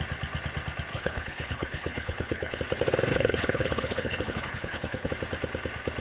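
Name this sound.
motorcycle exhaust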